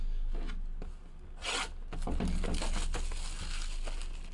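Plastic shrink-wrap being torn and peeled off a sealed trading-card hobby box: several tearing and crinkling pulls, the loudest about two to three seconds in.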